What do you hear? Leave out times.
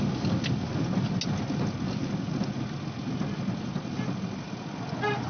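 Car engine and tyre noise heard from inside the cabin while driving, fading steadily as the car slows almost to a stop. A few sharp clicks come along the way.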